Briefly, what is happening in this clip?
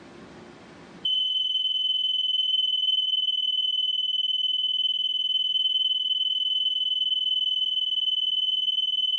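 Gentex 710CS photoelectric smoke alarm sounding on test.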